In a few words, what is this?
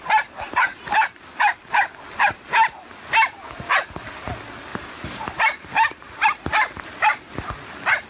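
dog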